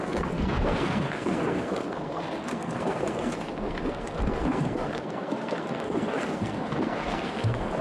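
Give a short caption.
Moving river water rushing and splashing: a steady wash with many small, irregular splashes.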